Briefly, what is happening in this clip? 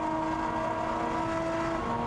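Lotus Exige S engine at high revs under full throttle, heard from inside the cabin, its pitch rising slowly.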